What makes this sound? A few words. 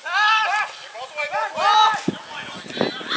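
crowd shouting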